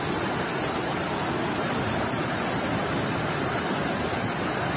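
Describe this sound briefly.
Floodwater rushing through a street as a fast, muddy torrent, a steady even rush of water with no pauses.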